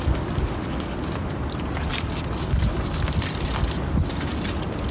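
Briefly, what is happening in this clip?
Aluminium foil crinkling and rustling as a foil-wrapped food parcel is unwrapped by hand, over a steady rushing background, with a few low thumps.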